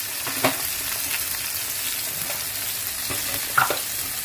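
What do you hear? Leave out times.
Fish fillets and spinach with tomato frying in skillets with a steady sizzle.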